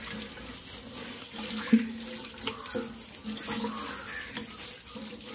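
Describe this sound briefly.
Hands scrubbing the glass of an empty aquarium give faint scattered rubbing sounds.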